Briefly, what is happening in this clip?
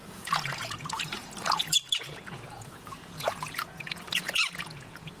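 Bathwater in a plastic tub splashing and trickling as hands scoop and pour it over a baby monkey, with irregular sharp splashes.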